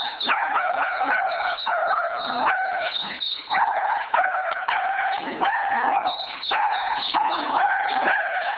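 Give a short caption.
A dog yelping and howling in an almost unbroken run of short, high cries that step up and down in pitch.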